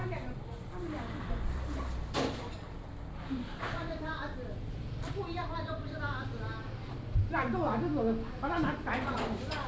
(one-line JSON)
{"title": "Market St., Yangmei Dist., Taoyuan City - Through the market", "date": "2017-01-18 12:28:00", "description": "walking in the Street, Through the market, Traffic sound", "latitude": "24.91", "longitude": "121.14", "altitude": "175", "timezone": "Asia/Taipei"}